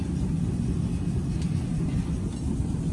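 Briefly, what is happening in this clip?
Steady low roar of a glassblowing workshop's furnaces and burners, even throughout with no strokes or breaks.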